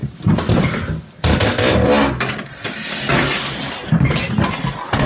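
Handling noise of cables being plugged into a desktop computer: scattered clicks and knocks, with a stretch of rustling about one and a half to three and a half seconds in.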